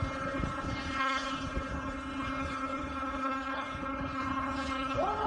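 Several boat horns held together in a steady, unchanging chord. About five seconds in, another horn joins, its pitch sliding up as it starts. A rumble of wind on the microphone runs underneath.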